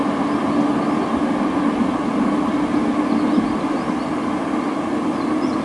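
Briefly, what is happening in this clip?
Steady low ambient rumble with no train in sight.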